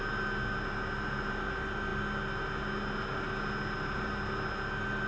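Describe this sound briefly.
Cockpit noise of a McDonnell Douglas MD500C (Hughes 369HS) turbine helicopter flying low: a steady high turbine whine over the constant rumble and beat of the main rotor, loud and unchanging throughout.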